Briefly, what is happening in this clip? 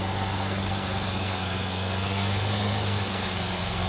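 Lamborghini LM002's 48-valve V12 idling steadily, with a hiss of air drawn through the carburettor intakes over the engine note. The carburettor banks are being balanced by ear, and one side still sounds sharper and louder than the other: the banks are not yet drawing evenly.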